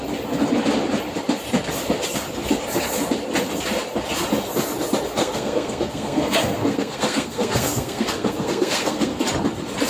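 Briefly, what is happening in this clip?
Sagardari Express passenger train running at about 75 km/h, its wheels clattering over the rail joints with a continuous rumble and irregular sharp clacks, heard from on board.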